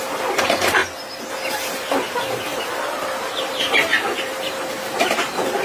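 Chickens clucking now and then, with a few light knocks, over a steady background hiss.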